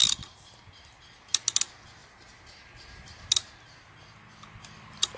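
T30 Torx driver turning the long screw in a Can-Am Ryker's handlebar end: a short loud mechanical burst just after the start, then a few scattered clicks over a low steady hum.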